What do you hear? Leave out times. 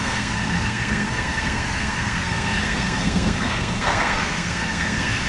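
A DB Class 101 electric locomotive under way, heard from the coach behind it: its ABB/Adtranz GTO traction inverter whines in steady high tones over the rolling rumble of the train.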